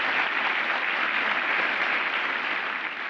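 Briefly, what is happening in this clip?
Large audience applauding.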